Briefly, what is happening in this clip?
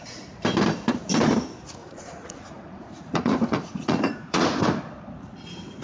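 A series of sharp, irregular knocks and clanks, in two clusters of several strikes each, with single knocks before and after them.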